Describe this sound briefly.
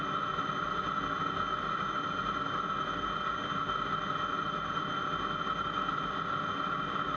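L-29 Delfin jet trainer's Motorlet M-701 turbojet running at a steady setting with a high whine while the aircraft stands on the runway.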